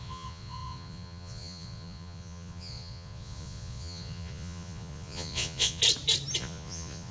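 Birds chirping over a steady low hum, with a run of about six rapid, shrill high-pitched calls a little past halfway.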